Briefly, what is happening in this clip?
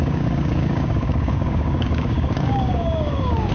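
Dirt bike engines running and revving while riding on the road, heard from on board the camera rider's bike, with engine pitch rising and falling as the throttle changes.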